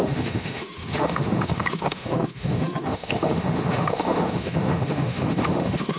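Downhill mountain bike running fast over a rough dirt and stone trail: continuous tyre roar on the dirt with a rapid run of irregular knocks and rattles as the bike hits bumps and loose stones.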